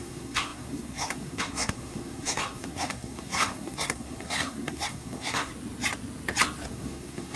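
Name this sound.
tablet stylus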